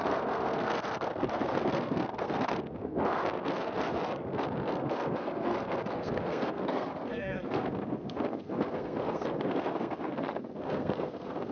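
Wind buffeting a camera's built-in microphone, a steady rough rumble over a man talking. Near the end a loud, raised voice cuts through.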